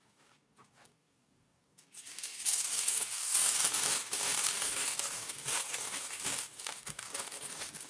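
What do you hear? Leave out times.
Aluminium foil crinkling and crackling loudly as a sheet is crumpled, wrapped and pressed around a metal lever door handle.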